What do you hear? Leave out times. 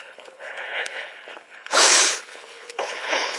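A walker's breathing close to the microphone.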